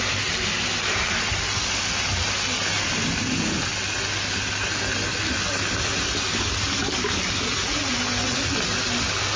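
Fish pieces frying in oil on a hot flat iron griddle (tawa), a steady sizzle.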